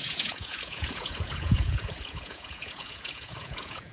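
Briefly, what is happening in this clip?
Water trickling and splashing in a basin as a plucked chicken is rinsed by hand, with small drips and splashes throughout.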